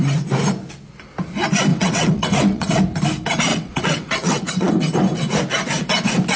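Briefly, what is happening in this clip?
Farrier's rasp filing a horse's hoof in long runs of quick back-and-forth strokes, broken by short pauses.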